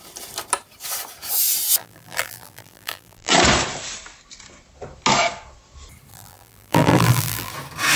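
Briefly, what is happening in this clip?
Handling noise as a Mac mini logic board assembly is pushed out of its aluminium case and lifted free: scraping, clicks and rustling in several short bursts.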